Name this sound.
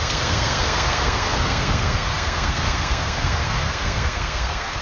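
ocean waves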